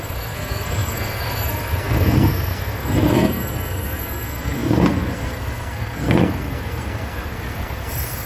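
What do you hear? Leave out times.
Convoy of heavy truck tractor units rolling slowly past, their diesel engines running steadily, with frequent short, sharp noises from the passing trucks.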